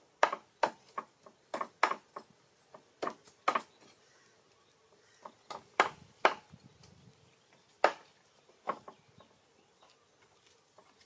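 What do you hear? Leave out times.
A knife blade striking wood.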